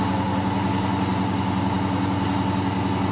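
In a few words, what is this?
diesel locomotive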